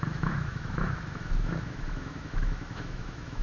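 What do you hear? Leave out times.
Low, pulsing rumble of a dirt bike engine idling, with a series of soft footsteps and scuffs over it.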